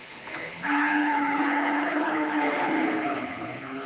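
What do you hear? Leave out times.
Cattle mooing: about six long, drawn-out calls that come in two groups.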